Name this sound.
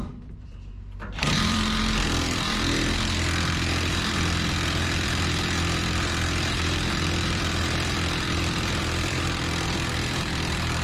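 impact wrench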